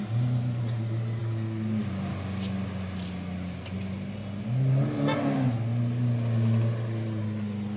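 Lamborghini Aventador's V12 engine running at low revs as the car creeps across the forecourt, swelling briefly with a short rise in revs about four and a half seconds in.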